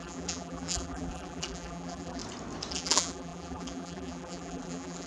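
Eating sounds close to the microphone: scattered soft clicks and crunches from fingers mixing rice and fried noodles on a plate, and chewing, with a louder cluster about two and a half seconds in.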